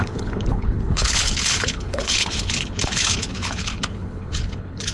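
Water draining and pebbles rattling in a perforated stainless steel beach scoop as it is shaken, in several short bursts.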